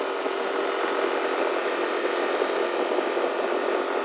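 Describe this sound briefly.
Yamaha XMAX scooter engine running on the move, with wind rushing past.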